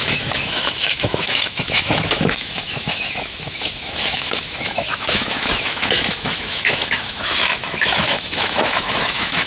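Irregular sharp knocks, snaps and dry rustling of cinnamon bark being worked and peeled off the trunk by hand.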